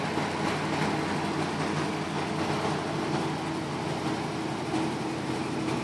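1972 Ford F-250 pickup's engine idling steadily with an even, unchanging hum, heard from outside the truck with the hood up.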